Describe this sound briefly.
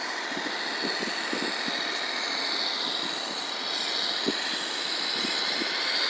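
Scale RC model of a Mercedes-Benz SK 3544 8x8 dump truck driving, with a steady high whine that rises and falls in pitch as it changes speed. A few faint clicks sound along the way.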